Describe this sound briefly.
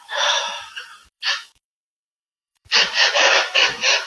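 A person's sharp, breathy gasps, repeated in clusters with short pauses between them: hitching, the catching breaths that build up towards a sneeze.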